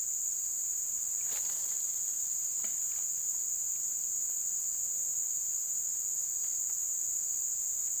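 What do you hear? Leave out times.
Steady, loud, high-pitched drone of an insect chorus in the forest, unbroken and even.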